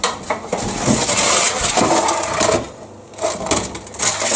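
Metal baking tray scraping and clanking as it is slid across the brick floor of a Russian stove. There are two spells of scraping with sharp metallic clicks, with a short lull just before 3 seconds in.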